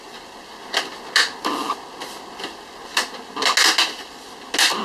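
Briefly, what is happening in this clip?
Plastic clips of a Lenovo X220 laptop's display bezel clicking as the bezel is pressed back onto the screen lid: a few sharp, irregular snaps.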